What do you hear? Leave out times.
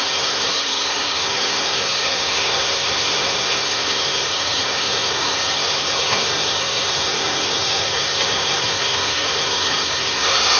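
DeWalt FlexVolt cordless table saw running steadily.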